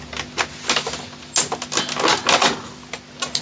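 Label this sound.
printer fuser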